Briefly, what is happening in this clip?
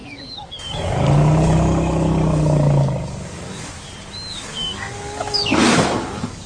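Savanna wildlife ambience: birds chirping and whistling.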